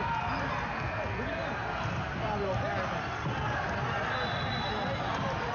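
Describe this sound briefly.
Basketball bouncing on a hardwood gym floor during a game, over a steady hubbub of many voices echoing in a large sports hall, with scattered short high squeaks.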